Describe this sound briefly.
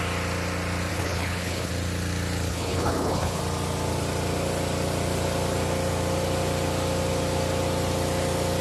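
Pressure washer running steadily, a constant machine drone under the hiss of its water jet spraying against house siding.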